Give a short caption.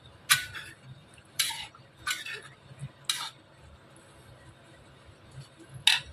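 Metal spatula clinking and scraping against a metal kadhai while stirring a thick wet curry gravy.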